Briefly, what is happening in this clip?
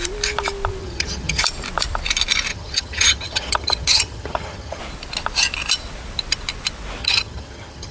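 Steel parts of a TT-33 Tokarev pistol clicking and clinking as the slide, barrel and barrel bushing are taken apart by hand during field stripping, in a long run of irregular sharp clicks.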